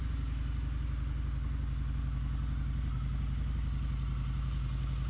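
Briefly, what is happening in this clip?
Harley-Davidson V-Rod's liquid-cooled V-twin idling steadily, running after sitting unstarted for a while on a trickle charger.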